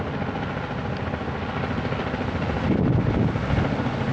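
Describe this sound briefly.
Helicopter rotor chopping steadily overhead, a continuous pulsing drone.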